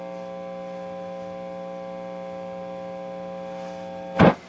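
Steady electrical mains hum through the bass amplifier, with the bass's wiring cavity open. Near the end a loud sharp click sounds, and the hum stops.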